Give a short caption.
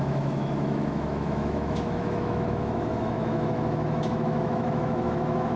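Mercedes-Benz Citaro G articulated bus driving, heard from inside the passenger cabin: its OM 457 hLA inline-six diesel and Voith automatic gearbox drone steadily.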